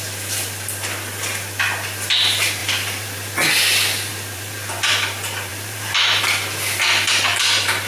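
Cable being fed through the pulleys of a Smith/cable gym machine: intermittent scrapes, rattles and clicks of cable and metal parts being handled, more frequent in the second half, over a steady low hum.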